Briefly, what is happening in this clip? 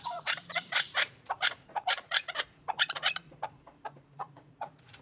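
Chukar partridge calling.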